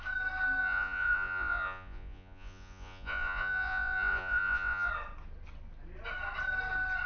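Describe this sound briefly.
Rooster-crow ringtone on a mobile phone.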